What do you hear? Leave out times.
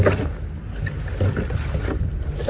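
Muddy water splashing and sloshing as a cast net loaded with small fish is pulled out of a shallow channel and dragged through grass, in irregular splashes and rustles.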